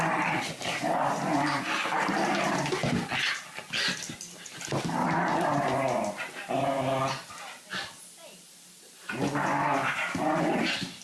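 Dogs play-growling as they wrestle, in long growls of a second or two at a time, with a lull about two-thirds of the way through.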